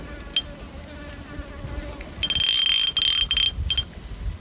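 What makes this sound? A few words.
insect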